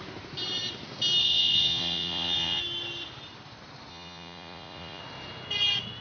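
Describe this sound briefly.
Road traffic running steadily.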